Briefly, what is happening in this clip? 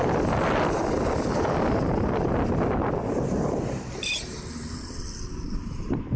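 Wind buffeting a phone microphone over road traffic noise.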